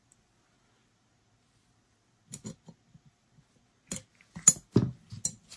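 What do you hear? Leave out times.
Small metal clicks and taps from handling revolver parts as a Taurus 856's bolt and bolt spring are pressed back into the frame. There are scattered single clicks.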